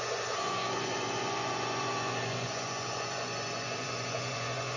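CNC vertical milling machine running, its end mill cutting a metal block under a coolant jet. A steady motor hum over a spray hiss, stepping to a new pitch about half a second in and again near the end as the cut moves on.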